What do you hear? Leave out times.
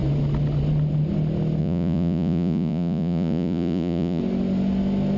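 Peugeot 309 GTI 16's 1.9-litre 16-valve four-cylinder engine heard from inside the cabin, driven hard. The engine note rises and falls with the revs.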